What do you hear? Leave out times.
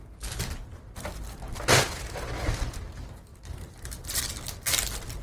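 Plastic wrapping and foil trading-card packs crinkling and rustling in irregular bursts as a hobby box is opened and its packs handled.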